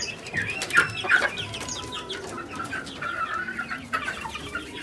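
Young gamefowl chickens clucking and chirping in many short calls, one sharper call about a second in.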